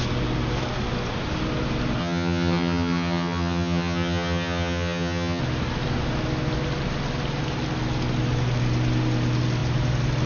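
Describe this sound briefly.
Steady city hum: a low, even machine drone mixed with road traffic noise.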